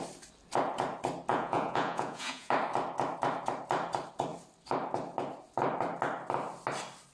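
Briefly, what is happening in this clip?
Cleaver rapidly chopping cucumber into fine shreds on a wooden chopping board.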